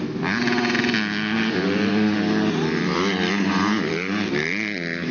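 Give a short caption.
Super Mini class motocross bikes racing on a dirt track. Several engines overlap, revving up and down in pitch as the riders work the throttle and shift.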